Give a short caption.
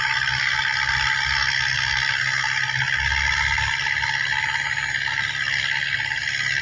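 Farm tractor running steadily as it pulls a disc harrow through a ploughed field, heard from a distance as an even engine sound with a constant rattle.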